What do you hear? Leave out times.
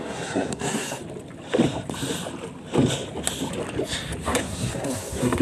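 Wind buffeting the microphone over the noise of a small fishing boat at sea, with irregular knocks and handling sounds as the longline and catch are worked.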